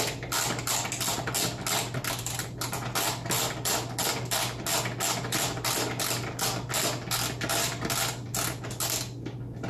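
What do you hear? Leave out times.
Ratcheting screwdriver with a T20 bit backing out a bolt.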